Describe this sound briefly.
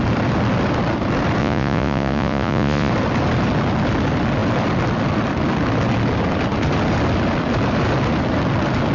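Daytime aerial fireworks display: a loud, dense barrage of shell bursts and bangs, so close together that they run into one continuous din.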